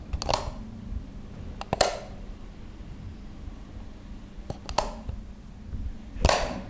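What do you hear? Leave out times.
Assorted on/off switches being pressed.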